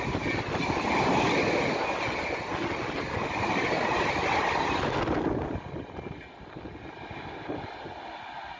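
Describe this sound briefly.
Indian Railways LHB express coaches passing close by at high speed, a loud steady rush of wheels on rail.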